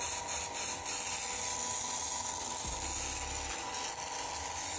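Steady hum of a small electric motor under an even hiss.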